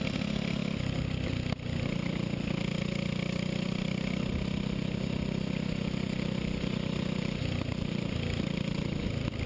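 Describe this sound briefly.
Racing go-kart's single-cylinder engine running steadily at race speed, its pitch wavering a little through the corners.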